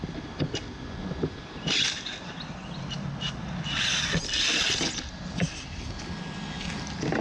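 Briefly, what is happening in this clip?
Vaterra Twin Hammers RC rock racer crawling over wooden boards: its brushless motor whines in short bursts of throttle, mixed with knocks and scrapes of tyres and chassis on the wood.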